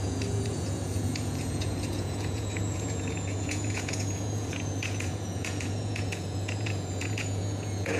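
Scattered light clicks and taps as fingers handle a small plastic object close to the microphone, with two sharper clicks near the end, the second the loudest, over a faint steady low hum.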